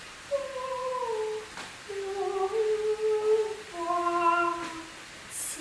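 A woman's voice sustaining long wordless notes, about four of them, each held a second or so and sliding gently down between pitches, with a short break near one and a half seconds in.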